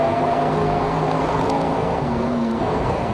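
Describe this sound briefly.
Dirt-track race car engine heard from inside the cockpit under racing throttle.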